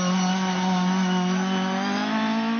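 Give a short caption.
Autograss race car engine pulling hard.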